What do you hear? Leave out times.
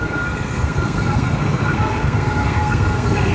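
Motorbike and road traffic running past, with a steady rumble and a thin, steady high-pitched tone throughout.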